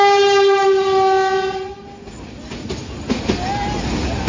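Train horn sounding one long steady blast that fades out about two seconds in, followed by the rumble and clatter of the train running.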